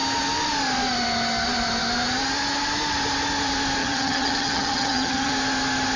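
FPV quadcopter's electric motors and propellers whining loudly and steadily, heard close up through the drone's onboard camera; the pitch sags a little about a second in, then holds level.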